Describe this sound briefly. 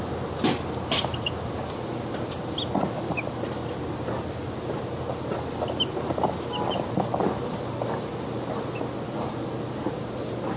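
Two-week-old chicks giving faint, scattered peeps as they settle to sleep, with a few soft taps and rustles as they shift about. A steady, faint high-pitched whine runs underneath.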